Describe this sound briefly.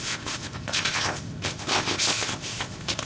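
Paper bills and a clear plastic zipper pouch rustling and crinkling as cash is slid into a binder envelope and handled, with a few light clicks and taps.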